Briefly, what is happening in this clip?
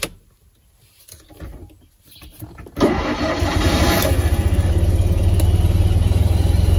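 A few clicks from the ignition key being turned.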